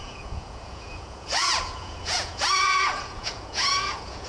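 A crow cawing, with four or five caws about a second apart.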